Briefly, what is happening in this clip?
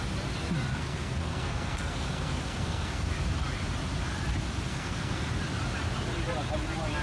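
Outdoor street ambience: a steady low rumble of road traffic with faint, indistinct voices in the background.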